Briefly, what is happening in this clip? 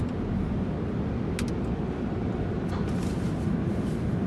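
Steady low rumble of car wash tunnel machinery and spinning brushes, heard from inside the car cabin, growing slowly louder as the car nears the brushes.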